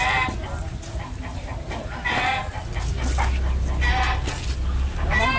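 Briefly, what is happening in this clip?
Chickens clucking.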